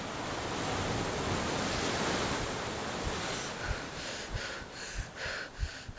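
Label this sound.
ocean waves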